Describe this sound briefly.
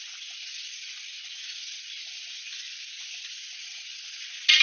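Sharp knocks of hand-tool work at the base of upright log posts.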